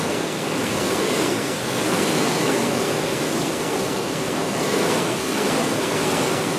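Combine harvester running while harvesting, heard as a steady rushing noise with a faint steady hum, as shelled corn fills its grain tank.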